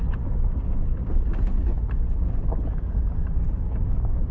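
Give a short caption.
Four-wheel-drive vehicle driving over a loose gravel and rock road, heard from inside: a steady low rumble of engine and tyres, with frequent small knocks and rattles as the wheels go over stones.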